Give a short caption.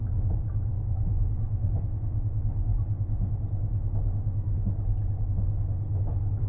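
KiHa 48 500-series diesel railcar running, heard from on board: a steady low diesel drone with scattered clicks and knocks from the running gear on the track.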